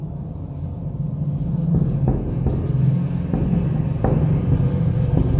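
Marker pen writing on a whiteboard: a run of short scratchy strokes and small taps, over a steady low hum.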